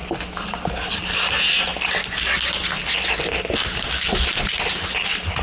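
Puppies scrambling about in wood-shavings bedding: irregular scratching and rustling with small clicks of paws and claws.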